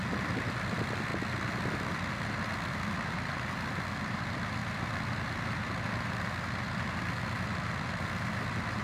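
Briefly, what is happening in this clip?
Twin Rolls-Royce Merlin V12 engines of a de Havilland Mosquito T.III running on the ground during an engine run-up. They run steadily at low power.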